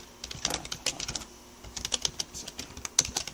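Typing on a computer keyboard: quick runs of keystrokes with short pauses between them, one keystroke louder than the rest near the end.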